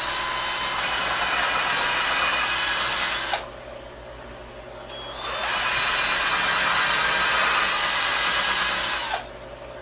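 Cordless drill boring pilot holes into a pine two-by-four, in two runs of about four seconds each with a pause of about two seconds between them, each run starting with a rising whine as the motor spins up.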